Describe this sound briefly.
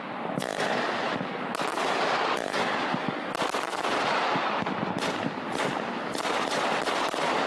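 Jonathan's Fireworks Firestorm, a 134-shot single-ignition firework cake, firing in a rapid continuous barrage.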